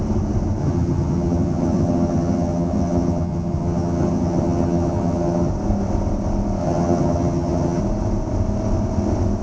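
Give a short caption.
2013 Dodge Challenger SRT8's 6.4-litre HEMI V8 running at a steady cruise, a low drone whose pitch drifts gently up and down.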